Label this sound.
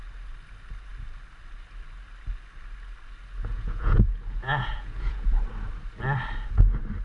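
dirt bike handling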